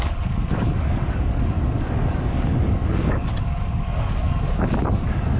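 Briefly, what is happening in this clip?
Wind buffeting a road cyclist's camera microphone at speed: a steady low rumble, with a few brief sharper noises scattered through it.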